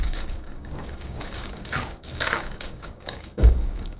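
Foil wrapper of a baseball trading-card pack being torn open and crinkled in the hands: a run of crackling rustles, loudest about two to two and a half seconds in.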